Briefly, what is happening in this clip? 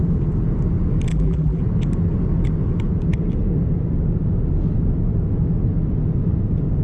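Steady, loud rumble of engine and air noise heard inside the cabin of a Boeing 787-9, unchanging throughout.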